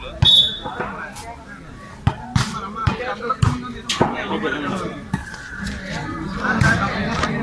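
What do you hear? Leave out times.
Volleyball being struck during a rally: a series of sharp, irregular smacks.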